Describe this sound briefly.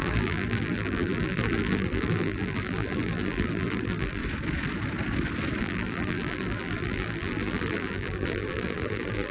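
Steady loud rumbling noise of wind buffeting the microphone while it moves outdoors.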